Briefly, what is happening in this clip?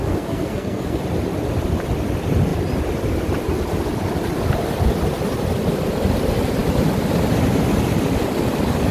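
Small river's running water.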